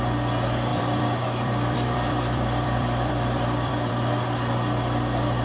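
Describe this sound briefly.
Steady low hum with a few faint clicks.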